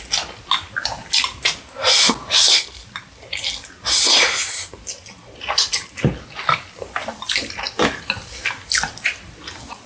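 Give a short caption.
Close-miked eating of Indomie Mi Goreng instant noodles: a steady run of wet mouth smacks and chewing clicks, broken by several longer slurps of noodles.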